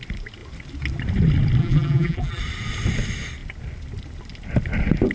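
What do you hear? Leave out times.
Scuba regulator breathing heard underwater.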